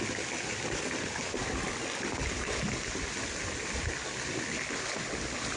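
Steady rush of water flowing over stone steps into a pool, with a few light footsteps on the stone path.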